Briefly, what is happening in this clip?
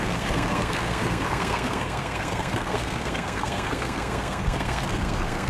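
Water rushing and splashing along the hull of a small electric boat under way on open water.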